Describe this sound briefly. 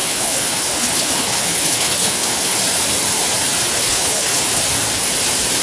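Water pouring down an artificial rock waterfall and splashing into its pool: a steady rushing noise.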